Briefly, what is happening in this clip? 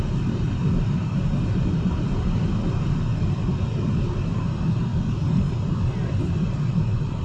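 Boeing 777-300ER cabin noise in flight: a steady low rumble of engines and airflow that does not change.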